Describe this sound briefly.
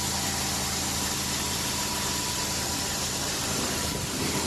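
Carpet-cleaning extraction wand sucking air and water out of the carpet, over the steady engine-like drone of the extraction machine's vacuum.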